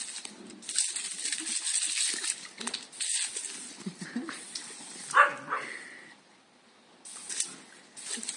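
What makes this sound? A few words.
dog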